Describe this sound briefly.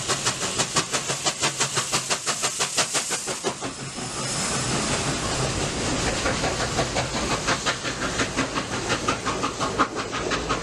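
Nickel Plate Road 765, a 2-8-4 Berkshire steam locomotive, working toward and past: its exhaust chuffs grow louder in a fast, even beat as it approaches.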